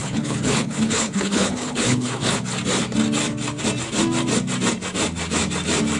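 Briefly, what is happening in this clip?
Carrot being grated on a stainless steel box grater.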